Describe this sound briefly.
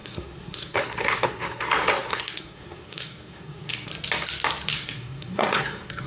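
Lace bobbins clicking against one another in several quick clusters as pairs are crossed and twisted in bobbin lace.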